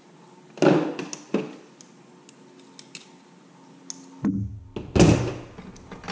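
Light clicks and knocks of small plastic toothbrush parts and hand tools being handled on a desk, then a louder double thunk about four and a half seconds in as a pair of tongue-and-groove pliers is set back down.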